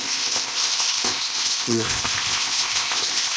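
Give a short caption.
Puris (pani puri shells) deep-frying in hot oil in a steel kadai: steady sizzling that starts at once and holds through.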